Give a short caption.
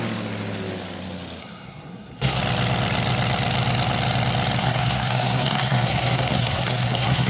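Supercharged 6.6L Duramax diesel drag engine in a dragster. It winds down with falling revs.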